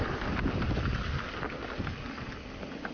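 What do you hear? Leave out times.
Wind buffeting the action camera's microphone as a mountain bike rolls fast down a dirt singletrack, with tyre rumble and the odd knock from the bike.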